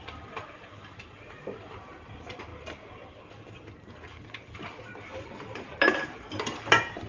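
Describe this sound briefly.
Steel spatula stirring thick beetroot upma in a stainless steel pan.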